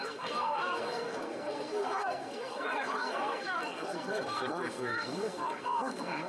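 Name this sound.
voices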